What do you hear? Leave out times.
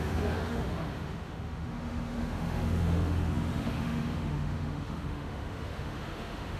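City road traffic: cars and motorbikes passing, a steady engine rumble with louder swells as vehicles go by.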